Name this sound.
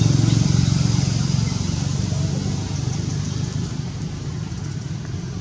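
vehicle engine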